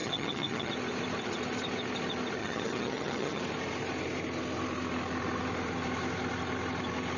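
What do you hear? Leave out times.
60 hp Preet 6049 tractor's diesel engine running steadily under load, driving a rotary tiller through the soil, with a high thin whine that comes and goes over the engine.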